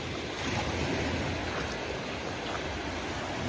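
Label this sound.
ocean waves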